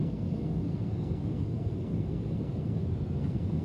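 Steady low rumble of a jet airliner's engines and rushing air, heard inside the passenger cabin.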